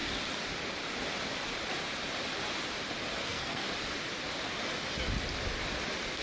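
Steady splashing and wash of pool water from swimmers doing backstroke in an indoor pool. A brief low rumble comes about four and a half seconds in.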